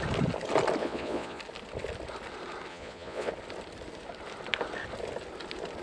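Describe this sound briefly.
Bicycle rolling over a rough forest track: tyres crunching on the uneven ground, with irregular clicks and rattles from the bike.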